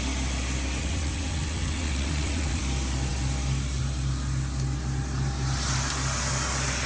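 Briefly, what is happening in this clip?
Atlas Copco XAHS426 Cd diesel-driven portable screw air compressor running steadily: a low, even engine drone with a fast pulsing throb.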